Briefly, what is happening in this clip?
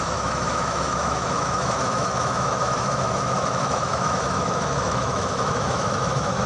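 John Deere tractor's diesel engine running steadily under load while its front-mounted reaper cutter bar cuts tall fodder grass, with a steady high whine over the engine.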